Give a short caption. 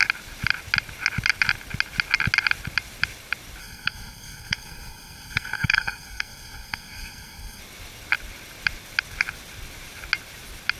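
A horse walking on a trail covered in dry fallen leaves: rapid, irregular clicks and crunches from its hooves and tack.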